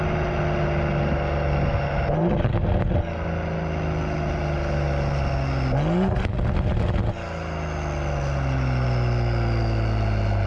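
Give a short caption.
2021 Toyota GR Supra 3.0's turbocharged B58 inline-six, breathing through an MXP catted downpipe and the stock catback exhaust.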